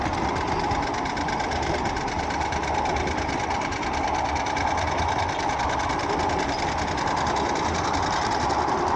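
A miniature ride-on railroad car rolling along the track, its wheels making a fast, steady mechanical clatter. Wind rumbles on the microphone.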